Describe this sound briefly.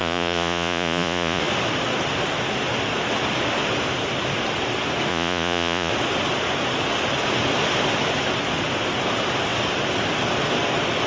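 Steady rushing of a fast mountain river running over rapids, an even, unbroken roar of water.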